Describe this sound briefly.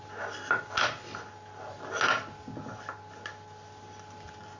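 Small picture-puzzle cubes knocking and clacking as they are handled and set down on a wooden tabletop: about five separate knocks.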